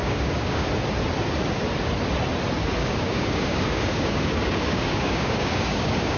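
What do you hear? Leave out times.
Waterfall rushing: a steady, unbroken noise of falling water with no changes.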